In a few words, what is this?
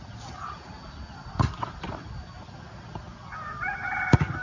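football kick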